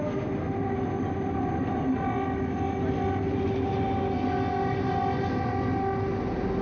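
Locomotive horn sounding one long continuous blast over the rumble of the moving train. Its chord of several tones shifts to a different set of pitches about half a second in and then holds steady.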